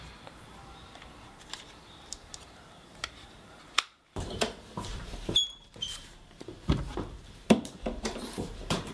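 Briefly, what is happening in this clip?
Irregular small clinks and knocks of objects being handled.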